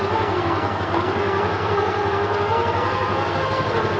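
Polaris Ranger XP1000 side-by-side creeping slowly in reverse under load: a low, steady engine hum with a whine over it that wavers up and down in pitch as its speed changes.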